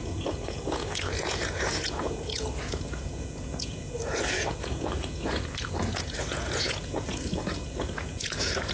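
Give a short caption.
A person chewing rice and soy-sauce chicken close to the microphone, with many small wet mouth clicks and smacks.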